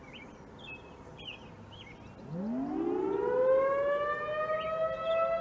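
Outdoor tornado warning siren winding up for a test. It starts about two seconds in, sweeps steeply up in pitch and levels off into a steady tone.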